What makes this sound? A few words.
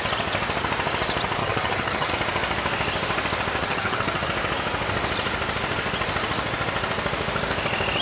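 insects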